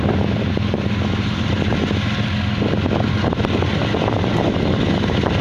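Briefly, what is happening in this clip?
GE diesel-electric locomotives heading a double-stack intermodal freight train approach under power, their engines a steady low drone over the rumble of the train. It grows slightly louder as they come nearer.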